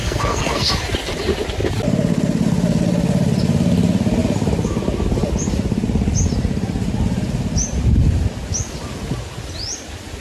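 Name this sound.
bird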